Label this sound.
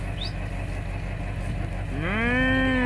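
calf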